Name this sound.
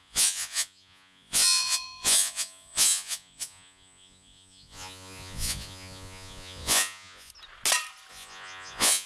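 gunshots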